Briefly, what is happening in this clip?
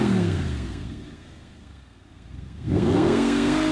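Audi R8 engine free-revved while standing.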